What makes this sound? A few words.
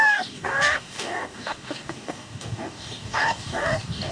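puppy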